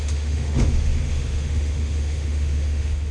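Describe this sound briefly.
Steady low mechanical hum of a Saez TLS80 tower crane's machinery running.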